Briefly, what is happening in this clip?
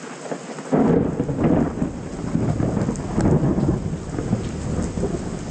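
Steady rain.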